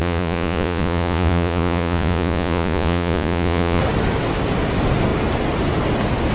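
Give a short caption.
Steady rushing of floodwater surging through a town and carrying debris.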